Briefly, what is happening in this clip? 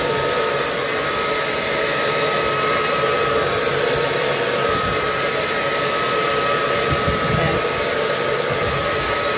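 Remington handheld hair dryer running steadily, blowing on a strand of hair: an even rush of air with a thin, constant whine.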